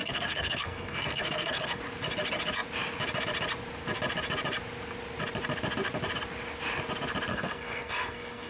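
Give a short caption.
Hand checkering tool cutting lines into a 1911 grip panel, stroke after stroke.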